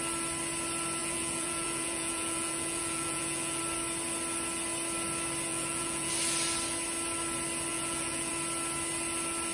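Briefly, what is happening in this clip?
Spindle of a small vertical CNC milling machine running steadily.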